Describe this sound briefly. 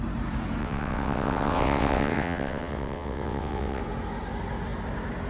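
Supercharged 6.2-litre Hemi V8 of a Dodge Charger Hellcat with a Borla exhaust driving off down the road.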